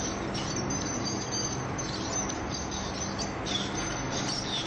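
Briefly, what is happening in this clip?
Dental instruments working a post out of a tooth with a fine ultrasonic tip and burs: a high, wavering whine over a steady hiss.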